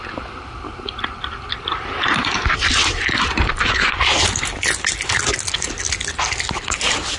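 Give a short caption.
Red fox chewing almonds, cracking them between its teeth.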